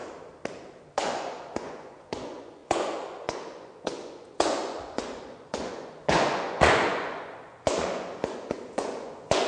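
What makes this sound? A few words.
handclaps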